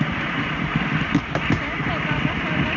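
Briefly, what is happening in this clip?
Steady rolling rumble and rattle of a small rail cart travelling along the track.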